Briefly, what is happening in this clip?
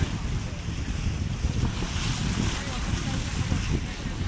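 Wind buffeting the microphone in a steady low rumble, over choppy lake waves slapping and splashing against a stone shore edge.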